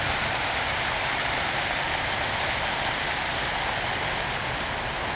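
Plaza fountain's many small water jets splashing steadily into a shallow pool, an even patter of falling water, a little fainter near the end.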